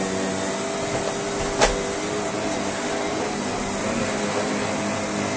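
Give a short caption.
Shark upright vacuum cleaner running steadily and working normally.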